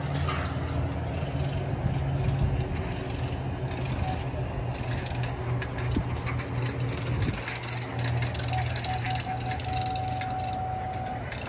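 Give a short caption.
Pickup truck engine idling steadily, a low even hum.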